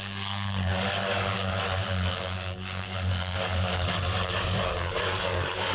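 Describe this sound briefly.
Electric Goblin RAW 500 RC helicopter's rotor blades and Xnova motor running at high headspeed, with a steady low drone under a rushing blade noise.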